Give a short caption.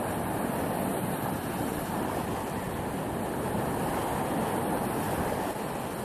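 Loud, steady rush of whitewater rapids close around the microphone, with spray splashing over it.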